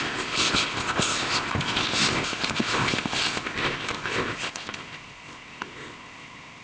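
Footsteps crunching through snow and dry grass, with crackling handling noise on the handheld camera, stopping about four seconds in; after that a quiet background with a faint steady high tone.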